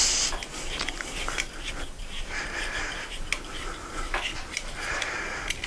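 Soft clicks, scrapes and rustles of hands working a threaded fitting at the base of a folding mobility scooter's tiller, testing whether a repair on short, damaged threads holds. A short hiss comes right at the start.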